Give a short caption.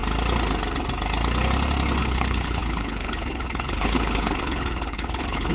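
Eicher 380 tractor's diesel engine running steadily under load, pulling a loaded trolley through sand.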